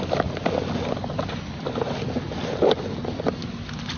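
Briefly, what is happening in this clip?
Wind rumbling on the microphone.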